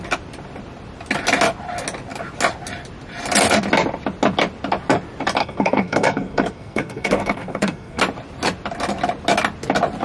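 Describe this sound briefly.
Irregular light clicks and clatter of small makeup products and brushes being moved about on a table while searching for a concealer brush.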